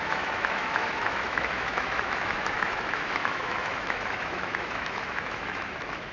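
Audience applauding in a large hall, many hands clapping together, the applause thinning and fading near the end with a few single claps.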